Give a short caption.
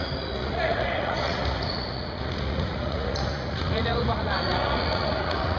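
Basketball being dribbled on a hardwood gym floor in a large hall, with players' voices in the background.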